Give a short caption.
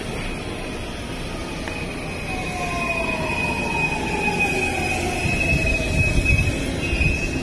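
A JR West 223 series 2000 and 225 series 100 electric train pulling into the platform and braking. The traction motors' electric whine falls slowly in pitch under a high steady squeal.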